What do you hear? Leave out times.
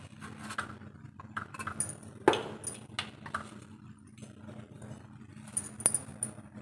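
Scattered light clinks and taps as a hand handles pieces of chocolate barfi on a stainless steel plate.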